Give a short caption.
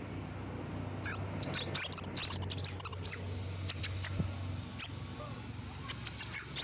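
Crimson sunbird (kolibri sepah raja) calling in full voice, with runs of short, sharp, high-pitched chirps in quick bursts, pausing briefly between runs.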